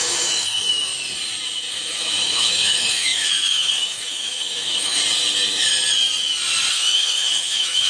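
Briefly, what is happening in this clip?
Handheld electric angle grinder with a cutting disc slicing through a square wooden post: a loud, steady, high-pitched grinding whine.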